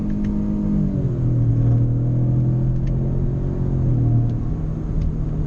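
The 2018 Lincoln Navigator L's 3.5-litre twin-turbo V6 pulling under hard acceleration, heard from inside the cabin. The engine note climbs, then drops about half a second in as the automatic shifts up. It holds steady and drops again about four and a half seconds in.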